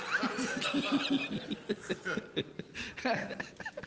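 Congregation laughing and chuckling, many voices overlapping.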